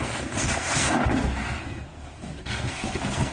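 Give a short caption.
Crinkling of a plastic gift bag and rustling, scraping cardboard as a box's flaps are pulled open, in irregular bursts, with bubble wrap being handled.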